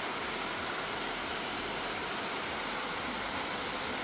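Heavy rain falling in a steady downpour, an even hiss with no breaks.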